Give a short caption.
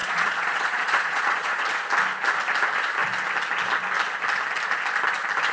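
Audience applauding.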